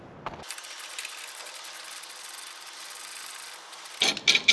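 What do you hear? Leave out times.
Hand ratchet and open-end wrench working the sway bar end-link nuts on a Can-Am Spyder F3: bursts of metallic ratchet clicks and tool clinks, some briefly ringing.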